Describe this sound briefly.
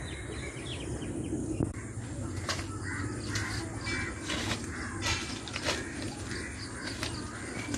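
Crows cawing faintly over quiet outdoor ambience.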